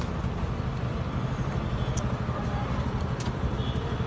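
Steady city street traffic noise, with a vehicle engine running nearby as a constant low hum.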